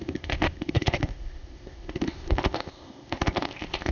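Typing on a computer keyboard: quick runs of keystrokes with short pauses between them, as a line of code is edited.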